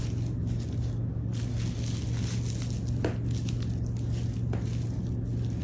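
Soft rustling of a plastic ribbon and gloved hands handling a bundle of stems while it is tied up to hang, with two small clicks, over a steady low hum.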